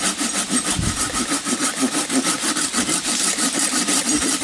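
Small Silky Pocketboy folding saw rasping through a green sugar maple limb in short, rapid back-and-forth strokes, cutting a slot, with a couple of dull low thumps.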